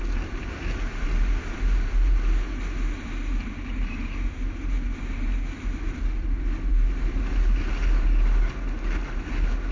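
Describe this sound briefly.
Toyota Land Cruiser driving over soft sand dunes: the engine runs continuously under load, its note wavering up and down with the throttle over a heavy low rumble.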